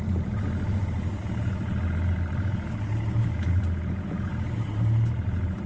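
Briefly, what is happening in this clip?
Small outboard motor on an aluminium jon boat idling steadily at low speed while the boat holds position.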